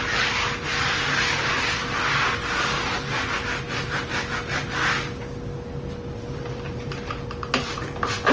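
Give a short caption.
A scrub sponge rubbed hard back and forth on a wall in quick, repeated strokes.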